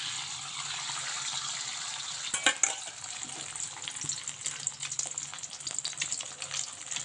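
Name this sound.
frying egg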